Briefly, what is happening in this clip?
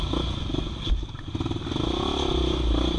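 Husqvarna enduro dirt bike's engine running at low, varying revs on a muddy trail climb, heard on board. Scattered knocks and clatter come from the bike jolting over ruts.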